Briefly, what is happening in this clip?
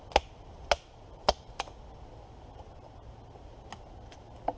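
Wood being chopped and split by hand.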